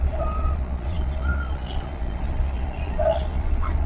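Outdoor ambience with a steady low rumble, a few faint short chirps, and one louder short animal call a little over three seconds in.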